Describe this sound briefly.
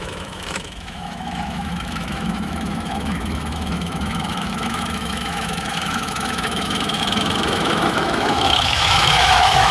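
IP Engineering Jane, a small 16mm-scale live-steam locomotive, running along garden track with a short train of wagons.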